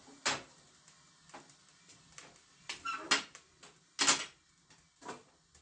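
Metal clanks and knocks at a wood-fired kitchen range as its firebox is tended: about five separate knocks, one around two and a half seconds in with a short metallic ring, the loudest about four seconds in.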